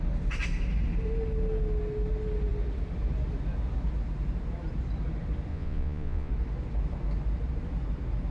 Thunder (twice) on neighbourhood, Kraków, Polska - (646 AB 18cm) KRAKOW, July stormy weather
Narrow (18cm) AB stereo recording.
Sennheiser MKH 8020, Sound Devices MixPre6 II